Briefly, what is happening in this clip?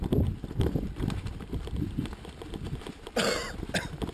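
A bicycle riding fast over a bumpy dirt forest trail: a constant low rumble with irregular knocks and rattles from the bike and the ground.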